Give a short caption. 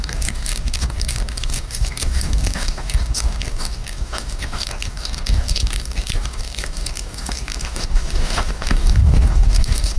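A small dog chewing and gnawing a dried pig ear chew close to the microphone: irregular crunching clicks.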